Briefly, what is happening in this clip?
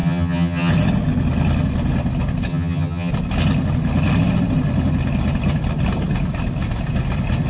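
Chevrolet Nova pro-street car's engine running as it rolls slowly by, its exhaust note rising and falling with repeated light throttle blips.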